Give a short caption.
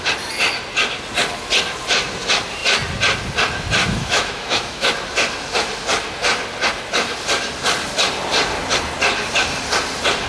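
Steam locomotive 60019 'Bittern', an LNER A4 three-cylinder Pacific, working hard as it pulls away with its train: a fast, even chuffing of exhaust beats over a steady steam hiss, the beats quickening slightly as it gathers speed.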